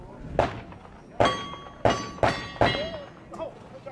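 Five gunshots from a cowboy action shooting firearm. The last four are each followed by the ringing ping of a struck steel target, and the last three come quickly, under half a second apart.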